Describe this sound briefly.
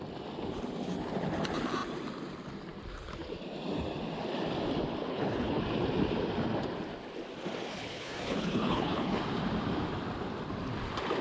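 Sea waves surging and breaking over a rocky shoreline.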